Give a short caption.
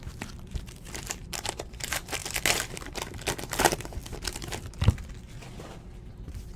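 Crinkling of shiny plastic trading-card pack wrappers as they are handled and opened by hand. The crinkling comes in irregular bursts with a few quieter stretches.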